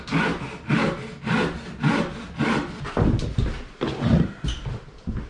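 Handsaw cutting a softwood timber batten, steady back-and-forth strokes about two a second. About three seconds in the sawing stops, giving way to irregular wooden knocks and scrapes of boards being handled.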